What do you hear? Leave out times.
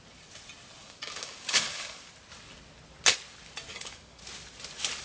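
Brush and leafy undergrowth rustling as it is handled, broken by irregular sharp snaps of stems or branches.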